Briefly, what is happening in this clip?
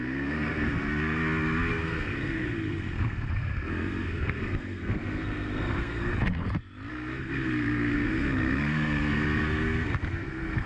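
Honda CRF250F four-stroke single-cylinder dirt-bike engine heard from on the bike while racing a motocross track: the revs climb and fall again and again as the rider works the throttle through the gears, with a few brief drops where the throttle is shut.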